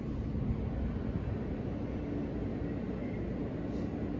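R160 subway train heard from inside the car as it pulls into a station: a steady rumble of the wheels on the rails, with a low even hum from the propulsion underneath.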